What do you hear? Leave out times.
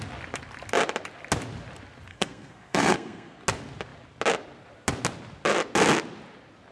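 Aerial firework shells bursting overhead: a rapid string of sharp bangs.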